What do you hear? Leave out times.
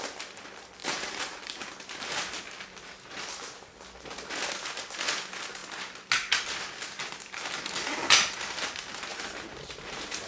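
Wrapping paper rustling and crinkling as it is folded and pressed around a large cardboard box, with sharp crackles at irregular moments and a few louder ones.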